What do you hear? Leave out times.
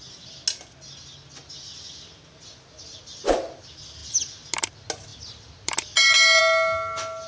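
A spoon clicking and knocking against china dishes a few times.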